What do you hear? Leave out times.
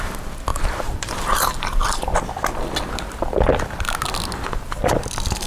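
Close-miked wet mouth sounds of sucking a red drink from the tip of a large plastic syringe: irregular slurps, smacks and sharp little clicks.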